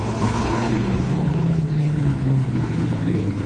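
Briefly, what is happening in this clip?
Off-road racing buggy engines revving hard and dropping back, over and over, as the buggies accelerate out of corners and brake into them on a dirt track.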